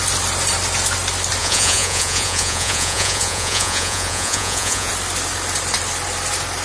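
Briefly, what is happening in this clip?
John Deere 5615F tractor's diesel engine running steadily as the tractor drives through crop rows powering a rear rotary tiller, with scattered light clicks over the drone.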